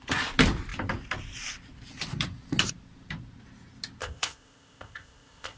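A run of irregular knocks, clicks and light rattles, about a dozen, the loudest a little under half a second in, then sparser toward the end.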